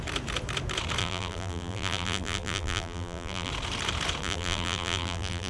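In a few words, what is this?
camera shutter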